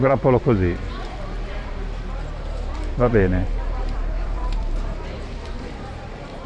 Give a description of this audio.
“Outdoor market in the square at the time of covid19” Soundwalk, Chapter LIV of Ascolto il tuo cuore, città. I listen to your heart, city. Thursday April 23rd 2020. Shopping in the open air square market at Piazza Madama Cristina, district of San Salvario, Turin, fifty four days after emergency disposition due to the epidemic of COVID19. Start at 11:27 a.m., end at h. 11:59 a.m. duration of recording 22’10”, The entire path is associated with a synchronized GPS track recorded in the (kml, gpx, kmz) files downloadable here: